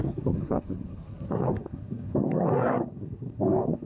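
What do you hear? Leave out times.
Wind buffeting the camera's microphone in loud gusts.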